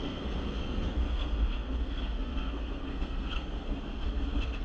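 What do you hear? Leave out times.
Steady rumble of a train rolling along, with wind buffeting, heard from an open-air car.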